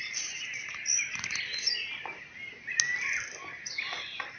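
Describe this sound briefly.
Pre-dawn chorus of many songbirds singing at once, their chirps and trills overlapping from all sides.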